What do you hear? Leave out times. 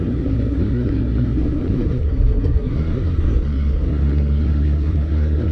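Honda CBR150's single-cylinder four-stroke engine running under way, heard from on the bike. Its note holds steady.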